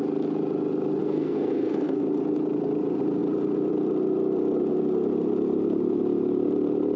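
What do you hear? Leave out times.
Motorcycle engine running while being ridden, its pitch rising and falling gently with throttle and speed.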